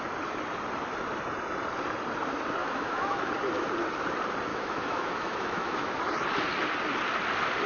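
Shallow stream running over rocks and stones: a steady rushing of water that grows a little louder near the end.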